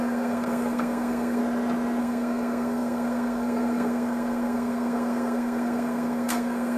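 IBM XT/286 computer running with a steady electrical hum. Two short key clicks come near the end.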